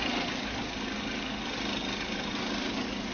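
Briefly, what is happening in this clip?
Small single-cylinder Tecumseh 6.5 hp engine of a Murray Kilowatt with its governor removed, running steadily under way.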